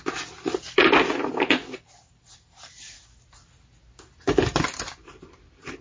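A deck of tarot cards being shuffled by hand: papery rustling and flicking in two bursts, one through the first two seconds and another about four and a half seconds in.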